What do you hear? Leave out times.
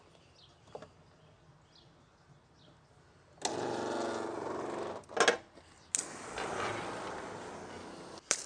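A 12-volt soft-wash pump spraying cleaning solution onto a house, a steady hiss of spray over a small motor buzz.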